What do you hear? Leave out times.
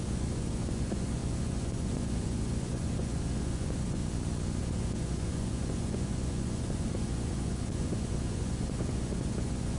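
Audio static from playing back a blank Scotch Hi-Fi T-120 VHS tape: a steady, unbroken rushing noise, heaviest in the low end, with a faint hum underneath.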